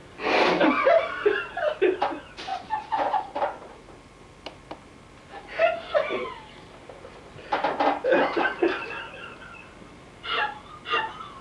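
People laughing in four bouts, with quiet pauses between.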